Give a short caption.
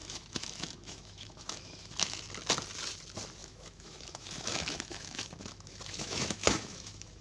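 Plastic shrink-wrap on a cardboard parcel crinkling and tearing as it is pulled off by hand.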